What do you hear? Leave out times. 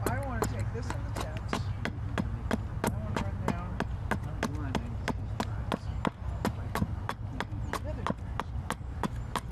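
Gränsfors large carving axe hewing a green walnut spoon blank held upright on a wooden chopping stump.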